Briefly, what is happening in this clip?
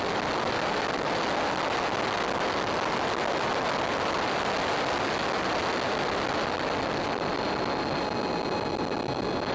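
Steady, loud rushing noise throughout.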